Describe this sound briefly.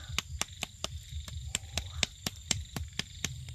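Burning embers in a fire pit crackling.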